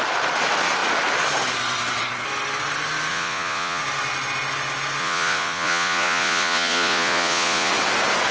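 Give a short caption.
Snowmobile engine running under throttle, its pitch repeatedly rising and falling as the rider works the throttle, over a steady rush of wind and snow.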